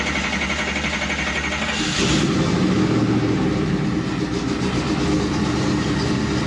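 First start of a freshly installed Texas Speed 388 cubic-inch turbocharged LS V8. It fires up rough and uneven, then about two seconds in settles into a steady idle.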